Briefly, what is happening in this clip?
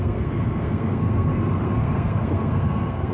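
A car driving along a road.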